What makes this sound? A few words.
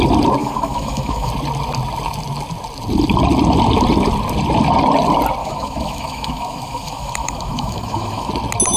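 scuba bubbles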